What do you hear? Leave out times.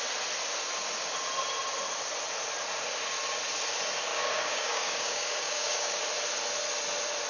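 A small circular saw blade on a milling-machine spindle cuts into a wooden shotgun stock, making a steady hiss with a faint hum.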